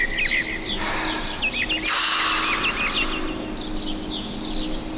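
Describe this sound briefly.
Birds chirping in quick short calls.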